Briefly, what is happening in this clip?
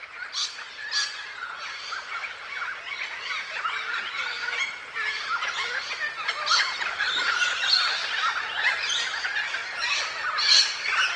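A flock of birds calling all at once: a dense, continuous mass of overlapping honking calls.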